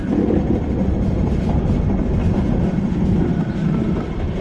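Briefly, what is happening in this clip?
Hong Kong double-decker trams running close past, steel wheels rumbling on the street rails.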